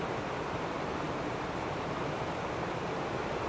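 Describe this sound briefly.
Muddy flash-flood water rushing down a creek channel: a steady, loud rush of running water.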